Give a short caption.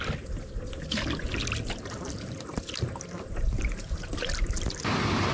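Canoe paddle strokes through calm lake water, with small drips and splashes from the blade.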